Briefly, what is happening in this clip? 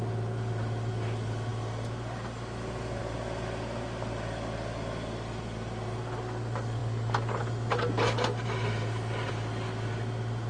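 Excavator's diesel engine running steadily at the dig, a constant low hum.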